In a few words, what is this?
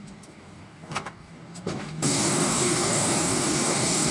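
helicopter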